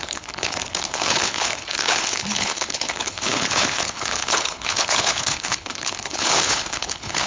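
Thin clear plastic bag crinkling and crackling continuously as hands open it around a folded blanket.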